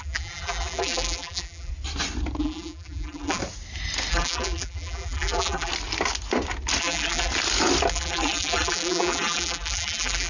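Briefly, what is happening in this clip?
Clear plastic bag around a Stihl AL 301 battery charger crinkling and rustling in long stretches as it is handled and pulled off.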